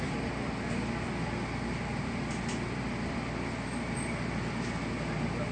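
Steady low rumble of a city bus heard from inside the passenger cabin: engine and running noise, with a couple of faint rattling clicks.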